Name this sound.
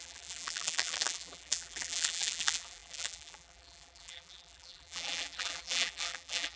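bucksaw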